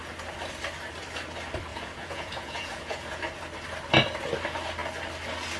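A utensil stirring batter in a stainless steel mixing bowl, clinking and scraping against the metal as the flour and milk batter is worked smooth of lumps. One louder knock about four seconds in.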